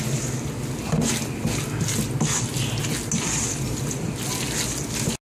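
Red silicone spatula stirring a wet salmon-burger mixture of breadcrumbs and chopped peppers in a stainless steel bowl: soft squishing with a few sharp knocks. The sound cuts off abruptly near the end.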